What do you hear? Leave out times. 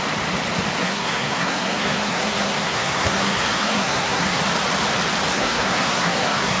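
Small mountain stream rushing over rocks, a steady rush of water.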